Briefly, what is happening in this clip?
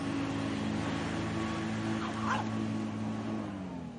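Corded electric hover lawnmower motor running with a steady hum.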